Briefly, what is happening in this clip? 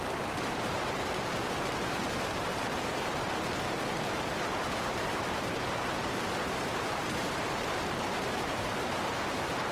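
Loud steady rush of wind over a camera mounted in the cockpit of a Durafly T-28 radio-controlled model plane in flight.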